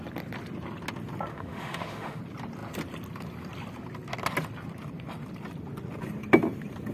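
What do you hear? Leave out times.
Steady wind and water noise around a small wooden outrigger boat, with scattered knocks and thumps from fishing line and a weighted sack being handled against the hull.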